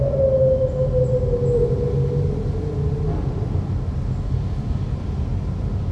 Recorded from the bathroom of a rented apartment. The dog howled and barked all day.
Zoom H2 internal mics.